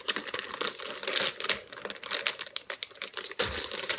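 Plastic bait packets crinkling and rustling as they are handled, in irregular crackles, with a dull bump about three and a half seconds in.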